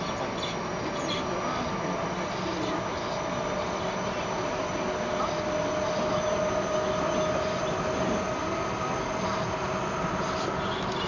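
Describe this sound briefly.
Eidan 05 series subway train heard from inside the car while running between stations.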